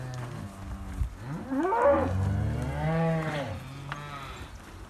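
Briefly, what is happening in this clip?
Shorthorn cattle mooing: several long calls, some overlapping.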